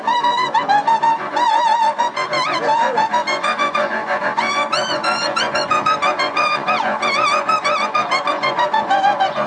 June 2012 Street performer on water front.
17 June 2012, ~18:00